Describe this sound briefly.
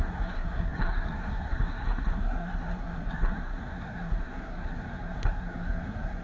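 Off-road vehicle heard from inside the cab, crawling downhill over a rutted dirt track: a low engine rumble with a steady whine over it, and irregular knocks and rattles as the body jolts over the ruts.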